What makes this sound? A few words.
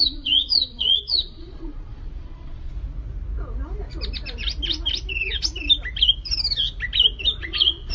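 songbird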